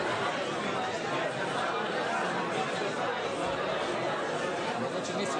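Babble of many overlapping conversations: a room full of people talking in pairs at the same time, with no single voice standing out.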